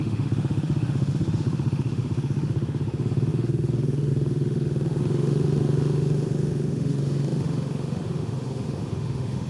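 A motorcycle-type engine running steadily, growing a little louder and fuller about halfway through.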